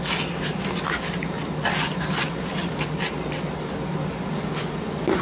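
Hands tossing quartered potato wedges and onion pieces in a ceramic baking dish: faint soft rustles and light knocks of the potatoes against each other and the dish. A single sharp click comes about five seconds in.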